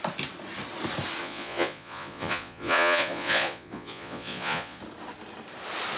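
Cardboard packaging being handled: a cardboard panel pulled out of a shipping box and the box flaps worked open, with scattered rubs and scrapes, a louder scrape about three seconds in, and a longer steady rub near the end.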